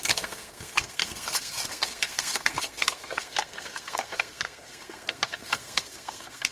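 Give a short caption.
Gold foil origami paper crinkling and crackling as fingers crease and shape the folds of a paper star: a steady run of dense, crisp crackles and small snaps.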